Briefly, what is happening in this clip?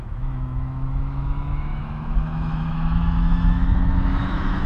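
Rally car engine at full throttle on a gravel stage, its pitch climbing in steps through the gear changes.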